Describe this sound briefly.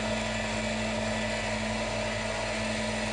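Parkside bench grinder with a sanding belt running steadily with a constant motor hum, while a worn drill bit's tip is held against the belt and ground back to a sharp point.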